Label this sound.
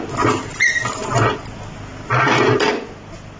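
meat grinder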